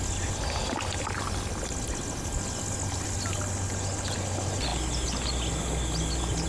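Goat leg soup ladled and poured into paper bowls, with a few light clicks of the steel ladle about half a second in. Behind it are a steady low hum and high insect chirring.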